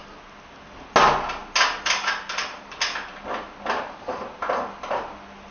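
Indoor spin bike's handlebar post being adjusted and locked: a click, then a sharp knock about a second in, followed by a run of quick clicks, about three a second, growing fainter as the handlebar clamp is fixed in place.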